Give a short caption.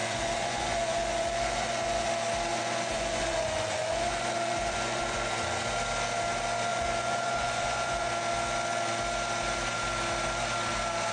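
Loaded forestry forwarder on bogie tracks climbing a steep slope, its diesel engine running hard under load with a steady high whine that wavers in pitch.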